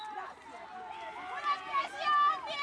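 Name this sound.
whistle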